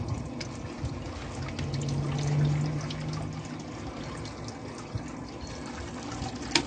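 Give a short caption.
Water running from a garden tap and splashing over garlic mustard leaves being washed by hand in a plastic basket.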